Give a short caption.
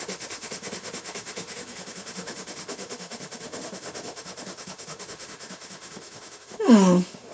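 A colorless blender pencil rubbed quickly back and forth over colored-pencil layers on paper.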